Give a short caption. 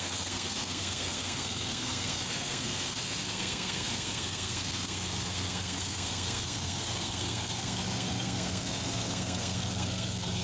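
Sonalika 750 III tractor's diesel engine running a mini combine harvester: a steady engine hum under a loud, even rushing noise from the working machinery.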